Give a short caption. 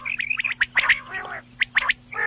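Quail calling in quick, short, repeated notes.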